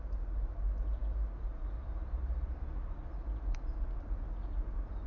all the mornings of the ... - jan 28 2013 mon
Maribor, Slovenia, 28 January 2013